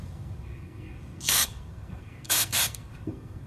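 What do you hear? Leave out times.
Aerosol carburetor cleaner hissing out through its red extension straw in four short blasts.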